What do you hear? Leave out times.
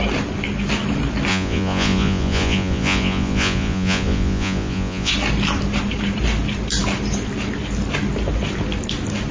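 Close-miked eating.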